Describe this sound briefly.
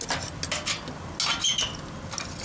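Charcoal fire crackling under and on top of an aluminium mess tin, with irregular sharp ticks and pops scattered through, in clusters at times.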